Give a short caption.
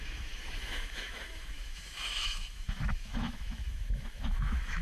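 Snowboard sliding and scraping over packed snow during a run, with wind rumbling on the microphone and a few sharp knocks along the way.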